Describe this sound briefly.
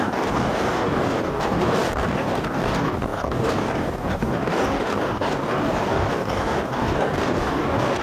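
Steady wind rushing over the microphone at an open carriage window, over the running noise of a train hauled by Great Northern Railway V class 4-4-0 compound steam locomotive No. 85 Merlin.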